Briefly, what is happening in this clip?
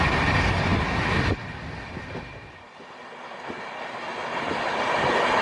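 Express train passenger coach running on the rails: a steady rumble of wheels with clickety-clack.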